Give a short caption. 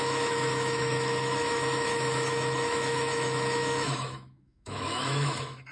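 Bench-top mini lathe's electric motor running with a steady whine while a bead is turned.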